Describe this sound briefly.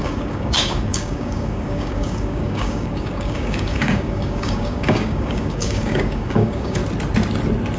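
Close-miked biting and chewing of crunchy food.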